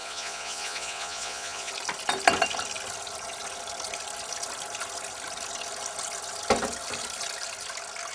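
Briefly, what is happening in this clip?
Kitchen tap running into a sink while dishes are washed, with a few sharp knocks of crockery.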